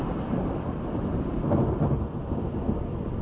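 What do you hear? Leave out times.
Thunder rumbling long and low after a nearby strike, slowly fading.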